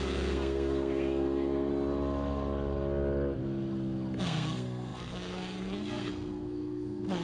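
Electric OMPHobby M1 RC helicopter in flight: a steady whine from its motor and rotor, broken about halfway through and again near the end by short bursts of rotor noise with a quick dip in pitch as it manoeuvres.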